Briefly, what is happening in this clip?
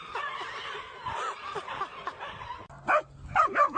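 A dog yipping and whining over a busy background.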